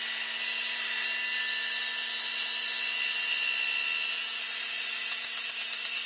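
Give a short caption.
Small electric belt grinder running steadily while the steel head of a rounding hammer is ground against its abrasive belt: an even hiss over a constant motor hum.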